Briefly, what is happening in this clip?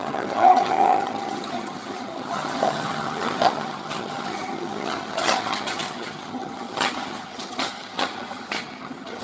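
Ice hockey rink during play: indistinct distant shouting from players and onlookers, mixed with scattered sharp clacks of sticks and puck on the ice and boards.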